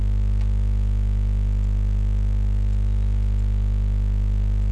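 Steady low electrical hum with a stack of evenly spaced overtones, unchanging throughout, with a faint click about half a second in.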